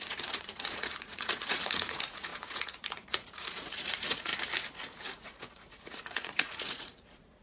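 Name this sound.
paper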